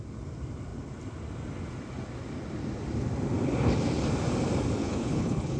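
Atlantic Ocean surf on a sandy beach: a steady rushing hiss of breaking waves that swells about three seconds in as a wave breaks and washes in, loudest near four seconds, then holds.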